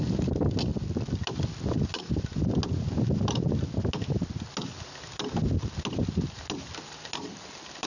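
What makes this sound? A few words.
hammer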